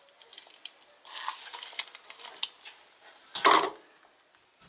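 Dried shrimp being scraped out of a plastic bowl into a pan of broth: light clicks and scrapes of utensil and bowl, with one louder knock about three and a half seconds in.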